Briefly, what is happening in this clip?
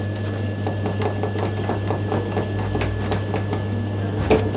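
Samsung front-loading washer-dryer humming steadily under a quick run of light ticks.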